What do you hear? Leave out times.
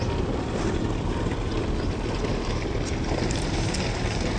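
Steady low rumble over open water.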